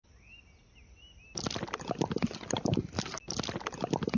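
Wet cement mix pouring from the tipped drum of a miniature homemade cement mixer into a small steel bowl: a dense run of wet splats, plops and drips starting about one and a half seconds in.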